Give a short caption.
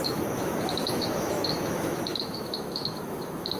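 Rushing water of a nearby river or waterfall.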